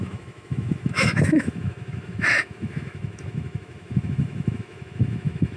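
A cat hissing once, briefly, about two and a half seconds in, amid low rustling and handling knocks. There is another short breathy burst about a second in.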